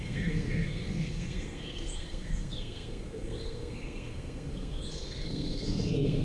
Soundscapes > Nature
250418 11h11 Gergueil Forest Ambience ORTF
Subject : Ambience of a Forrest area WWN from Gergueil. Date YMD : 2025 04 18 11h11 Location : Gergueil France. GPS = 47.24638526182666, 4.804916752904791 Hardware : Tascam FR-AV2, Rode NT5 in a ORTF configuration with WS8 windshield Weather : Half cloudy grey, half sunshine, a little chilly in a t-shirt but ok. (12°ish?) Little to no wind. Processing : Trimmed and Normalized in Audacity. Probably some fade in/out.
2025, 21410, april, Birds, Bourgogne-Franche-Comte, cote-dor, Countryside, Cte-dOr, Field-recording, Forest, FR-AV2, Gergueil, Nature, NT5, Peaceful, Rode, spring, Tascam